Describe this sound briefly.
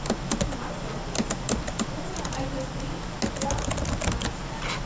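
Computer keyboard being typed on: irregular keystroke clicks, some in quick runs, as a file name is entered.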